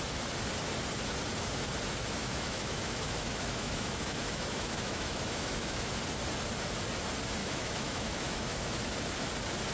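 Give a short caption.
Steady, even rush of a tall waterfall's falling water.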